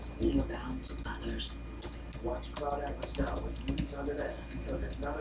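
Typing on a computer keyboard: a quick, irregular run of key clicks, with television speech faintly underneath.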